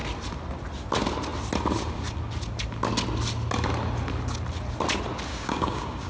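Tennis rally on a hard court: tennis balls struck by rackets and bouncing off the court, a series of sharp pops coming in pairs, about seven in all.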